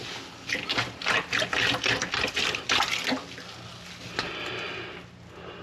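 Water splashing and sloshing in a stainless steel kitchen sink full of standing soapy water as a gloved hand works at the drain, which is clogged with grease. There are many quick splashes for about four seconds, then quieter trickling.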